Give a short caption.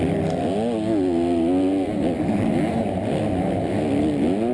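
Four-stroke motocross bike engine heard from an onboard camera while racing, its pitch rising and falling over and over as the throttle opens and closes.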